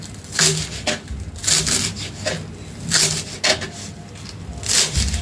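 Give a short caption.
Kitchen knife chopping green onions on a plastic cutting board.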